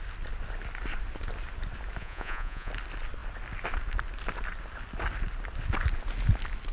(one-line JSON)
{"title": "Trehörningsjö, vandring - Walking perspective", "date": "2010-07-18 19:22:00", "description": "Walking perspective on the small path following Husån rapids in a dense vegetation. Recording made on World Listening Day, 18th july 2010.", "latitude": "63.69", "longitude": "18.85", "altitude": "174", "timezone": "Europe/Berlin"}